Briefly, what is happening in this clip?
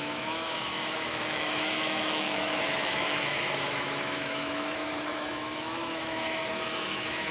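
Vacuum cleaner motor running as it is pushed over carpet: a steady whining hum over a hiss of air.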